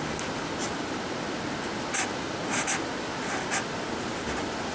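Copic marker nib stroking across sketchbook paper while shading a drawing. It makes a handful of short, faint hissing strokes, most of them about two to three seconds in, over quiet room hiss.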